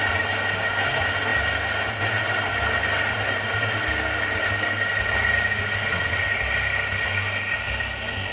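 Nankai 600N electric burr coffee grinder running, its motor whirring steadily as it grinds coffee beans fine for espresso; the sound eases slightly near the end.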